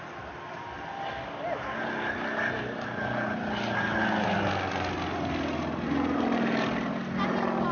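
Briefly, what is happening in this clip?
Propeller engine of a single-engine aerobatic plane flying a display, its note rising and falling in pitch as it manoeuvres.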